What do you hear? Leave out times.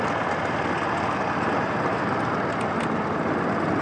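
A 7.5-inch gauge ridable miniature train running along its track, heard from aboard: a steady, even rolling noise with a few faint ticks.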